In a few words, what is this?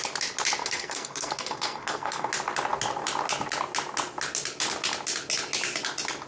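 pomegranate tapping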